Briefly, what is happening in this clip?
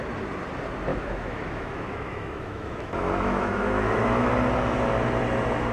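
Road traffic.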